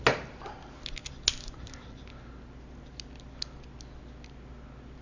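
Metal clinks and clicks of hand tools and bolts being handled on a Harley-Davidson Sportster's rocker box cover. A heavier clunk comes just after the start and a sharp clink about one and a half seconds in, followed by scattered lighter ticks.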